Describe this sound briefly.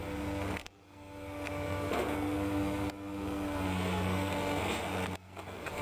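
Wheeled forestry harvester's diesel engine and hydraulics running steadily as the boom and harvester head move, the drone rising and falling in level.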